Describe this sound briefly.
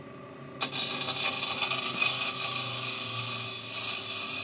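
Wood lathe spinning a glued-up wooden vase blank while a hand-held turning tool cuts it, a high scraping sound.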